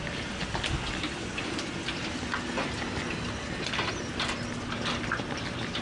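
Dairy barn ambience of cows standing at a feed rail on wet concrete: scattered light clicks and knocks, with a faint steady hum through the middle.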